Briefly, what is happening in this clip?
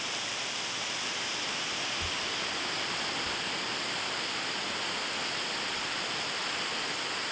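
Waterfall pouring down a rock cliff close by: a steady, even rush of falling water splashing onto the rocks below.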